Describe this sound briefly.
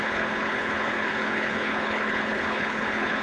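CNC roll-turning lathe cutting a large metal roll: a steady machine hum with constant tones under a noisy hiss, unchanging in level.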